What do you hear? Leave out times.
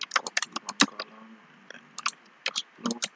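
Computer keyboard keys and mouse buttons clicking in a quick, irregular run.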